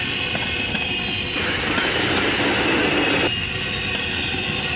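A CSX intermodal freight train's cars rolling past at speed: a steady rumble and rattle of steel wheels on rail, with a thin, high wheel squeal running above it.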